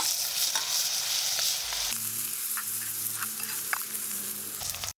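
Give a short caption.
Mutton liver pieces sizzling as they fry in a metal pot with onions and green chillies, with scattered pops and crackles.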